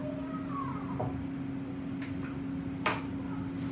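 A faint animal call, gliding up and down in pitch for about a second, over a steady low hum, with a sharp light click about three seconds in.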